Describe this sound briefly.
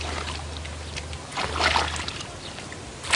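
Shallow muddy water sloshing and splashing as a wooden pole is worked through it among water hyacinth.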